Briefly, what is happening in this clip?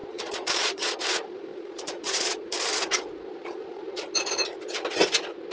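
Hands rubbing and scraping over the steel scrollwork of a tack-welded window grill, a run of short scrapes over a steady background hum.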